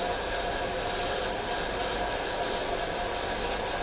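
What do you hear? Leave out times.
Tap water running steadily into a sink basin, with soft rubbing as a wet cat's fur is scrubbed by hand.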